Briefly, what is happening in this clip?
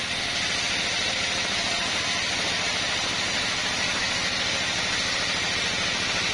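Sawmill band saw running, its blade ripping lengthwise through a timber board: a steady hiss of cutting over the machine's even hum.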